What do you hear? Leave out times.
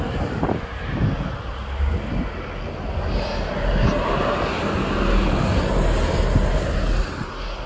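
Steady rumble of highway traffic passing close by, swelling as vehicles go past, with wind buffeting the microphone.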